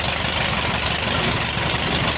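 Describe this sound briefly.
Continental O-200 four-cylinder air-cooled aircraft engine running with its propeller turning.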